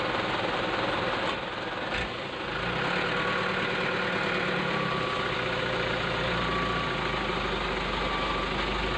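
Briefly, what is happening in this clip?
Radio-controlled Huina dump truck's drive motor and gearbox running steadily under load as its mud-caked wheels churn in deep mud.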